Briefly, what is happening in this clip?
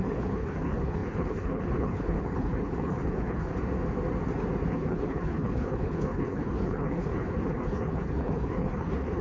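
Steady cabin rumble inside an Airbus A320-232 airliner, even and unchanging.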